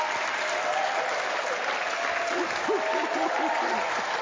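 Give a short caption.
Studio audience applauding, with voices mixed in over the clapping.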